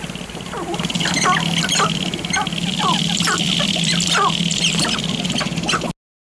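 Sharp-tailed grouse calling on a lek: many short, sharp clucking and cackling notes from several birds over a steady high buzz. All sound cuts off suddenly near the end.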